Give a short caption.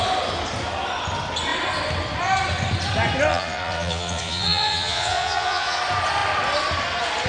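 Indoor youth basketball game in a reverberant gym.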